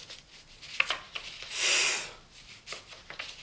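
A man's voice hissing the phonics sound 'ff' for about half a second, then another hissed sound about one and a half seconds in, with soft clicks of flashcards being moved in between.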